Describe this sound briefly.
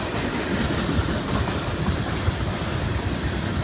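Norfolk Southern freight train passing close.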